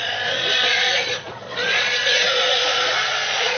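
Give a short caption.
A pig squealing loudly and repeatedly as men hold it down in a rope net, with people's voices shouting over it.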